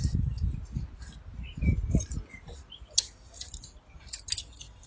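Small metallic clicks and clinks of a folding hex key set while its key turns the brass service valve stem on a split-system outdoor unit, opening the valve to release refrigerant into the line set. Two low muffled rubbing rumbles early on, and a sharp click just after the middle.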